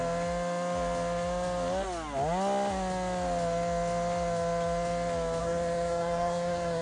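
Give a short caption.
Renegade two-stroke petrol chainsaw running at full throttle as its freshly sharpened chain cuts through a block of hardwood.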